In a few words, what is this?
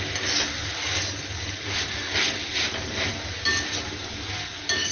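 spatula stirring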